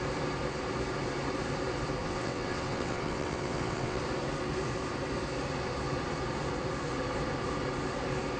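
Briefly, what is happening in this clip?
Steady engine drone of a tow plane's propeller engine, mixed with airflow rushing past a glider canopy during an aerotow.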